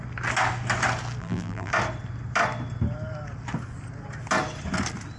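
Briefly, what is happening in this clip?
Irregular sharp knocks and clanks, about half a dozen, from work on a high tunnel's steel arch frame, over a steady low hum.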